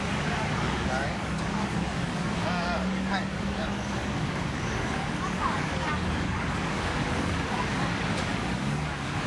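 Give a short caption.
Street-market ambience: scattered voices of passers-by over a steady low rumble of nearby traffic.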